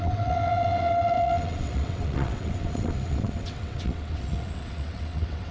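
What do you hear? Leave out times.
Diesel locomotive horn sounding one steady note.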